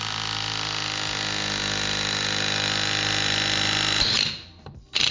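DeWalt cordless impact driver hammering a socket on a bolt of a VW T1 steering box: one long steady run that stops about four seconds in, then a short second burst near the end.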